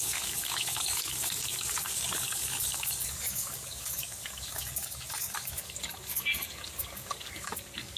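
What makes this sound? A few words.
frying oil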